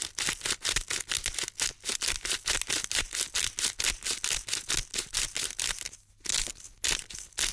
Grinding peppercorns in a pepper mill.
crunch, grinding, grinding-pepper, pepper-corns, pepper-grinder, pepper-mill